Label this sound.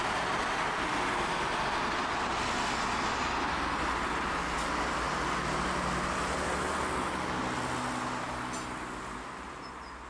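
ambience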